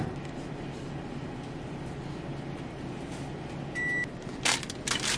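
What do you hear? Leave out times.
Plastic food packaging being handled and torn open, with sharp crackles and clicks, over a steady low hum.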